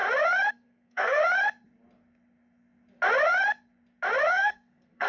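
Wheelock E7025 red speaker/strobe sounding the EVAX 50 evacuation tone: short rising sweeps of about half a second each, in groups of three with a longer pause between groups. This is the temporal-3 evacuation pattern played between the recorded voice messages. A faint steady hum runs underneath.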